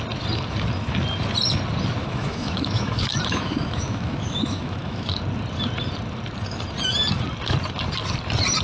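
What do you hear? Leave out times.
Bicycle rolling along an asphalt path: a steady rumble of tyres and wind with frequent sharp clicks and rattles from the bike over bumps.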